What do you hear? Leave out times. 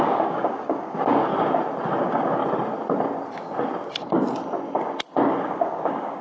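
Fireworks: a dense, continuous crackle of firecrackers and bursting rockets.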